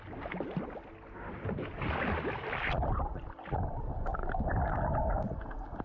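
Water splashing as a freediver in long fins drops off the side of a boat into the sea, loudest about one and a half to two and a half seconds in. After that comes muffled rushing and bubbling, heard underwater.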